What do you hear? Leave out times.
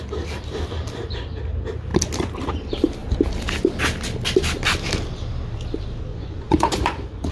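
A dog chewing and smacking on pieces of raw heart.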